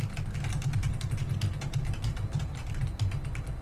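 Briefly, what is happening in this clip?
Typing on a computer keyboard: fast runs of key clicks, broken by a few brief pauses.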